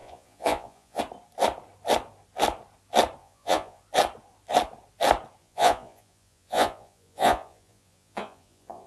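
Kitchen knife chopping fresh coriander on a plastic cutting board: steady chops about two a second, with a few lighter chops near the end.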